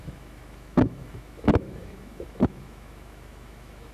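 Handling noise from a live handheld microphone: three loud, dull thumps with some rubbing as it is shifted in the hands, about a second in, near the middle and a little later.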